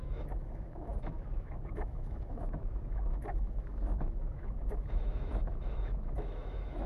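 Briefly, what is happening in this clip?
Car cabin noise while driving slowly over a rough, potholed road: a steady low rumble of engine and tyres, with frequent small knocks and rattles from the car jolting over the broken surface.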